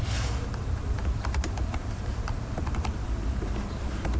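Computer keyboard keys clicking in irregular runs of typing, over a low steady hum.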